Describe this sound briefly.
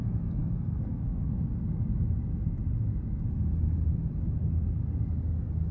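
Steady low road and engine rumble heard inside the cabin of a moving car.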